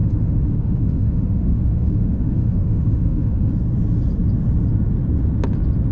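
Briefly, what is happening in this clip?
Cabin noise of an Airbus A330-900neo on final approach: a steady low rumble of its Rolls-Royce Trent 7000 engines and airflow past the fuselage.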